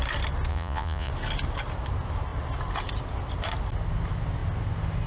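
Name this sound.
wooden poles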